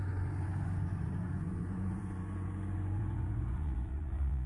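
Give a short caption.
Engine of a Toyota Land Cruiser 4x4 working hard under load as it climbs a steep grassy bank off-road.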